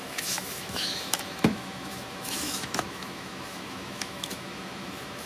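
Handling noises as a one-handed bar clamp is set and squeezed onto an aluminium pocket hole jig and board: scattered light clicks and knocks, with one sharper knock about a second in.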